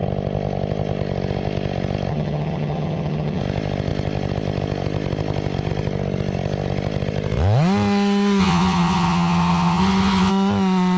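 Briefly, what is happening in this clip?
Ported Stihl 500i fuel-injected two-stroke chainsaw engine running.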